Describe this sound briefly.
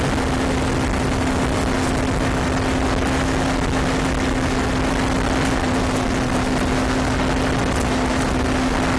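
2021 Kawasaki Ninja 400's parallel-twin engine running at a steady cruise, its note held nearly constant under heavy wind rumble on the microphone.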